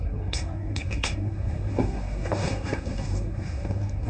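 A few small clicks and taps of a little glass perfume bottle being handled, the sharpest just over a second in, over a steady low hum.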